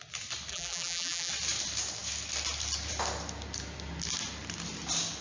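Small clear plastic bag of screws and wall plugs crinkling and rustling as it is handled, with small clicks of the parts shifting inside.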